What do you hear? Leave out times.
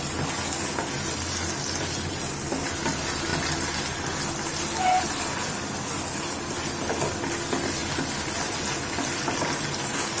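Wooden spatula stirring and scraping thick brinjal and coriander-paste poriyal in a kadai over a high gas flame, with a steady sizzle underneath.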